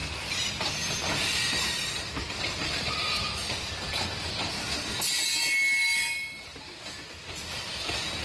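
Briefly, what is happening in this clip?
Loaded CSX freight train of covered hopper cars rolling past close by, the wheels rumbling steadily and clicking over the rail joints.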